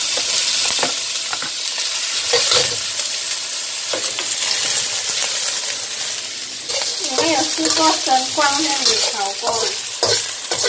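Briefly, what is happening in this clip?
Diced jicama sizzling in hot oil in a wok as it is stir-fried, a metal spatula scraping and clicking against the pan.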